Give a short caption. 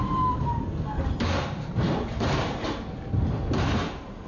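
An electric pallet truck pulling a loaded pallet across a truck trailer's floor.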